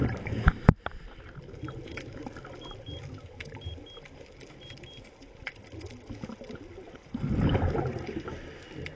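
Scuba diver's exhaled bubbles rushing out of the regulator, heard underwater, in two loud bursts: one at the start and another about seven seconds in. Between them the water is quieter, with a faint scatter of clicks and a single sharp click.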